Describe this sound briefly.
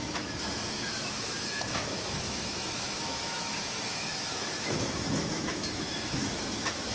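Sawmill machinery running: a steady, loud mechanical noise with a strong hiss from the saws and log conveyors.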